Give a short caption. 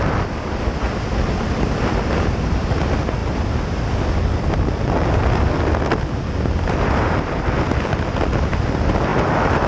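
Wind buffeting the microphone of a sport motorcycle riding at highway speed, a steady rumbling rush that surges a little, with the bike's engine and road noise blended underneath.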